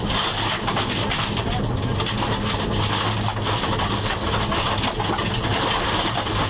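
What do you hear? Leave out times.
Subaru rally car's engine running hard at speed, heard from inside the stripped cabin, over a constant crunch and rattle of gravel under the tyres and against the underbody.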